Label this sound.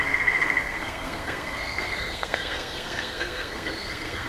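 animal call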